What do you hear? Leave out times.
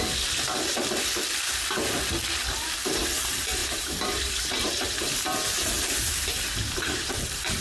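Diced eggplant frying in a steel wok, a steady sizzle.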